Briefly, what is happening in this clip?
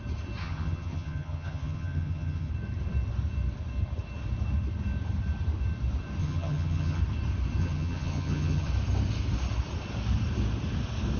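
A loaded grain freight train rolling past: its tank cars and covered hoppers rumble and clatter steadily along the rails.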